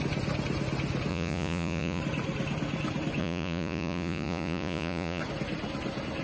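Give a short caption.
Z-fold hand towel tissue folding machine running steadily: a continuous fast mechanical clatter over a strong low hum as its rolls fold and stack the paper towels.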